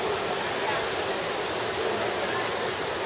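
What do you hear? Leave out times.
Trevi Fountain's water cascading into its basin, a steady rushing hiss, under the chatter of a large crowd of tourists.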